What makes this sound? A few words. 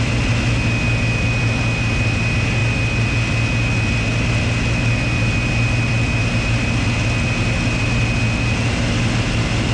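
aircraft engine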